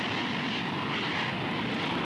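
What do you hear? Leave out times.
Eight jet engines of a B-52 bomber giving a loud, steady rush of jet noise.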